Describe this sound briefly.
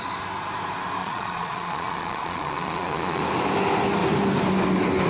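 Handheld hair dryer blowing steadily on a husky's fur.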